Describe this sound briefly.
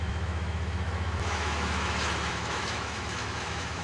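Wood chipper running with a steady, heavy engine drone.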